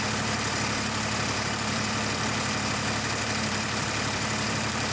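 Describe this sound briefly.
Tractor engine running steadily, driving a belt-driven generator through its pulley.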